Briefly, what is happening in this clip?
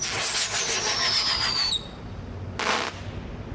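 Roman candle firing one shot: a sharp pop as the star is launched.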